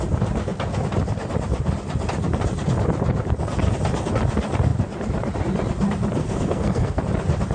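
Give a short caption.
LMS Ivatt Class 4MT 2-6-0 steam locomotive hauling its train, heard from the leading carriage: a steady, loud running noise of locomotive and wheels on rail, with wind on the microphone.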